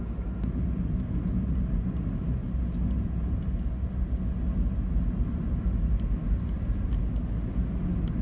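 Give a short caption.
A car driving at speed, heard from inside the cabin: a steady low rumble of road, tyre and engine noise.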